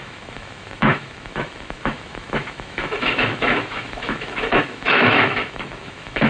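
Boot footsteps across a floor, a knock-like step about every half second, then a door being opened a little after four and a half seconds in, with a louder rattle of the latch and the door swinging.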